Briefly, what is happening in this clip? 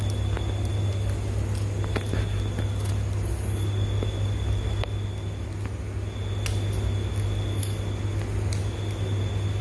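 A steady low hum.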